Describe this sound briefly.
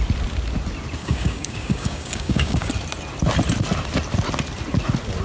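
Hoofbeats of a horse cantering on a sand arena.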